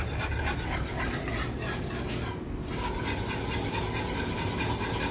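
Wire whisk stirring thick Alfredo sauce in a saucepan: a steady run of quick scraping strokes against the pot.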